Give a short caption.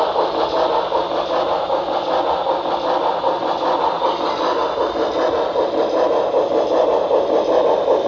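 HO scale BLI PRR I1sa 2-10-0 Decapod model steam locomotive running a freight train, its Paragon 2 sound system playing steam sounds over the rattle of the model cars' wheels on the track.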